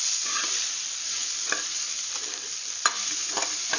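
Chopped onion, garlic and ginger sizzling in hot ghee in a kadhai while they fry toward golden brown, with a metal ladle stirring and scraping, clicking against the pan several times in the second half.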